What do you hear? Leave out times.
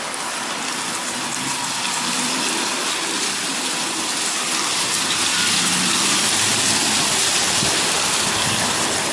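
Guinea pigs munching and rustling through a pile of fresh-pulled garden weeds: a dense, fine crackle of chewing and leaf rustle, dotted with small clicks.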